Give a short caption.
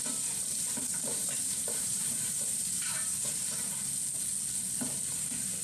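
Sliced onions sizzling in hot oil, just added to the pan, while a wooden spatula stirs them with frequent short scrapes and taps against the pan.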